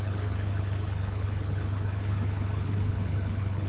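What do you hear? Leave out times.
A vehicle's engine running with a steady low hum as it drives slowly.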